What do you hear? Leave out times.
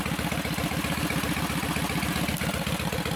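A 2009 Kawasaki Vulcan 1700 Classic LT's fuel-injected, liquid-cooled 1700 cc V-twin idles steadily through aftermarket exhaust pipes.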